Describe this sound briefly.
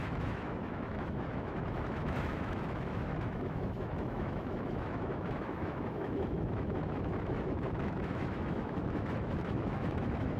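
Steel passenger coach rolling along the track: a steady rumble of wheels on rail with the clickety-clack of the wheels over rail joints.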